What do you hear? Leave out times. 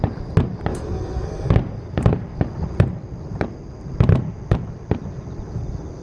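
Starmine firework barrage.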